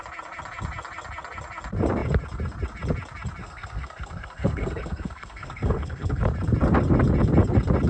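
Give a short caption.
Whale Gulper 12 V diaphragm waste pump running with a steady, rapidly pulsing buzz.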